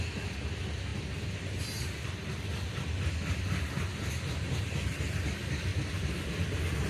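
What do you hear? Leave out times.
Norfolk Southern freight train's tank cars and open-top hopper cars rolling past close by.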